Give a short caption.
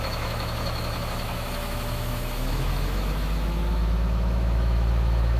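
Diesel engine of a 2007 Sterling LT8500 dump truck running at idle.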